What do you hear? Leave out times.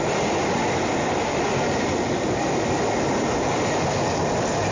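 Carriages of a steam-hauled passenger train passing at speed close by.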